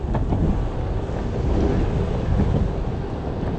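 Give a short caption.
Wind buffeting the microphone in a steady low rumble, over the rolling of an electric skateboard's rubber wheels on rough, cracked asphalt.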